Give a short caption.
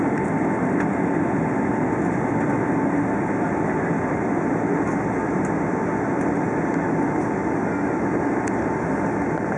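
Steady cabin noise inside a Boeing 777-300ER taxiing: the even hum of its GE90 engines at low power and the cabin air.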